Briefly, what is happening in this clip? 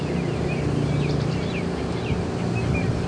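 Outdoor ambience: many small bird chirps over a steady low hum.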